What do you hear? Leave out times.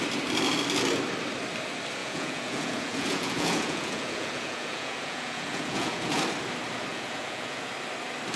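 Tomato washing and conveying machinery running: a steady, loud mechanical din from the conveyor, blower and wash tank, with a few brief clattering knocks.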